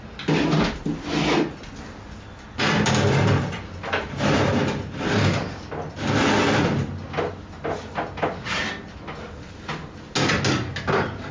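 Metal cake tins and the oven's wire rack sliding, scraping and clattering as the tins are loaded into a gas oven, in a series of separate bursts with a few sharp knocks near the end.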